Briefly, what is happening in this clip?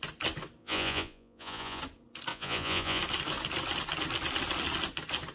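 1980 IBM Selectric III electric typewriter typing rapidly: its golf-ball typing element strikes the cardstock in fast runs of keystrokes, broken by a few short pauses. A steady motor hum shows through in the pauses.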